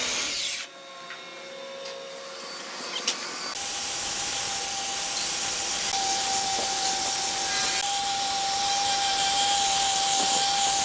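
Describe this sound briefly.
Handheld electric circular saw cutting shallow grooves into a wooden panel, its loud cutting noise breaking off abruptly several times.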